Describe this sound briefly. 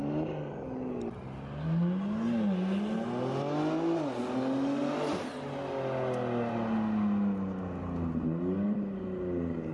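BMW M4's S58 twin-turbo inline-six, with aftermarket downpipes, midpipe and intakes and its exhaust valves held open, accelerating hard through the gears on several separate pulls. The pitch climbs steeply and drops back at each upshift.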